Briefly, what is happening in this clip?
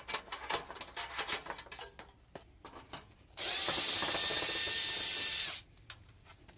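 Scattered clicks and rustles of wires and sheet metal being handled.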